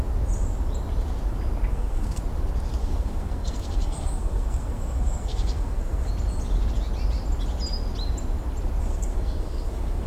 Morasko Nature Reserve - autumn moring
morning nature sounds in the Morasko forest. (roland r-07)